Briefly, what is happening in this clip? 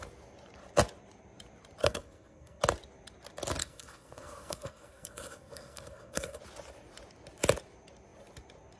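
Scissors snipping through the stitching of a boot's worn heel lining.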